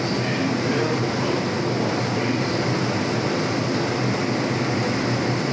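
An R142 subway train standing at the platform with its doors open, giving off a steady hum and hiss from its running equipment.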